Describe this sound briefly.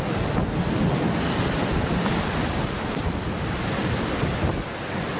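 Strong, gusty monsoon-storm wind rushing through trees and buffeting the microphone with a low, rumbling rush.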